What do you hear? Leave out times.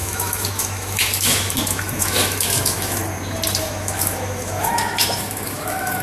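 Water trickling and dripping from the wall inlets as an old wall-mounted kitchen mixer tap is unscrewed from them, with a steady low hum underneath.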